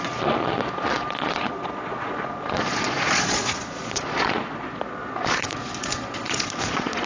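Clear plastic photo-album sleeves crinkling and rustling as pages are turned and handled, in irregular bursts, with sharper crackles about two and a half seconds in and again past halfway.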